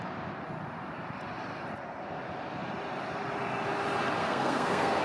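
Motorway traffic: the tyre and engine noise of a heavy truck and a car approaching and passing, growing louder toward the middle. The sound drops out briefly near the end.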